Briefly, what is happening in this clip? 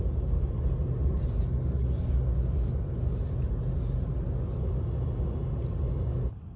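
Car driving through a snowstorm, heard from inside the cabin.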